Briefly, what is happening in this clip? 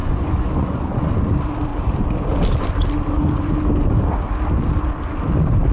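Wind buffeting the microphone of a handlebar-mounted camera on a moving bicycle, over a low rumble of tyres on a rough, patched road, with a few short knocks from bumps.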